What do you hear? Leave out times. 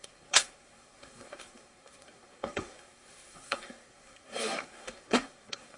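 Lenovo ThinkPad T520 laptop being handled and moved on a desk: several short, sharp plastic clicks and knocks.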